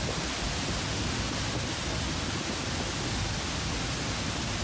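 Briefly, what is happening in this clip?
Niagara's Horseshoe Falls thundering down, heard from a portal directly behind the falling water: an even, unbroken rushing noise.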